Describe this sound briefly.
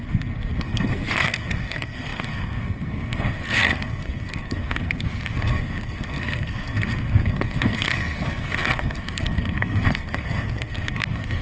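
Choppy water splashing against a kayak's hull and deck as it is paddled through waves.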